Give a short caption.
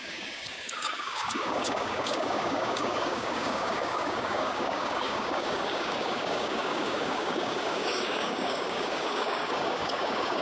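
Shallow rocky stream flowing.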